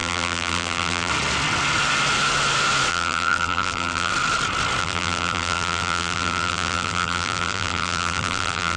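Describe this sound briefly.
Motorcycle engine running at steady road speed with a steady high whine that drifts slightly in pitch. Heavy wind and road noise on the bike-mounted camera's microphone.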